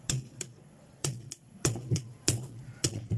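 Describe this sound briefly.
Steel rod driven against the stator of a madhani buttermilk-churn motor to knock the stator out of its housing.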